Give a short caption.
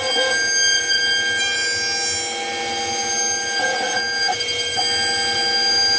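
The servo-driven greenBull v2 CNC router runs a cut, giving a steady whine of several tones.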